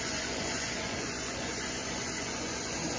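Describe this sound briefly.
Pressure washer running, its jet spraying a steady, loud hiss onto a wet concrete floor, with a faint steady hum of the machine underneath.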